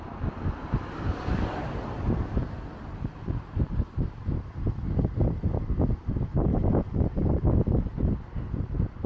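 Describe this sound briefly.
Road traffic on a bridge.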